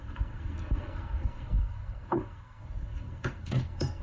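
A few faint, sharp clicks and taps, with a quick cluster near the end, from sliced onions being laid by hand over marinated chicken in an enamel roasting pan.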